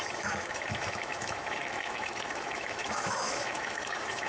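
A steady watery hiss with a few soft, low thumps, as halved grapes drop onto curd rice in a pot.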